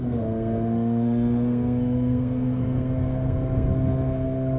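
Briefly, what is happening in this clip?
Benelli 302S motorcycle's 300 cc parallel-twin engine through its stock exhaust, heard from the rider's seat.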